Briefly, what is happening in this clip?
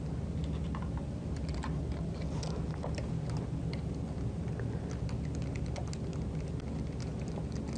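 Hex driver turning out the 4 mm Allen screws that hold a motor to a metal panel: faint, scattered small metal clicks and ticks.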